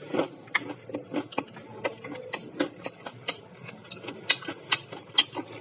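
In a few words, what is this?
chopsticks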